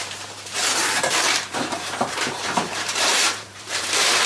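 Wrapping paper on a present being torn and rustled by hand, in several short rips and crinkles.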